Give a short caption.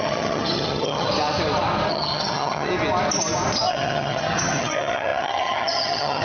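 Basketball game in play in a large echoing gym: a ball dribbled on the court floor with repeated bounces, sneakers squeaking on the floor in a few spots, and players' voices calling out.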